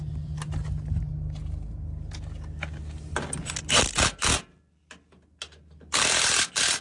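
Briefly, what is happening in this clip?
Impact wrench run in short bursts, tightening the 3/4-inch side bolts on a manure spreader's apron chain adjuster.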